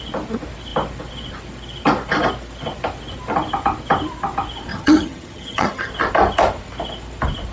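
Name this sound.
cricket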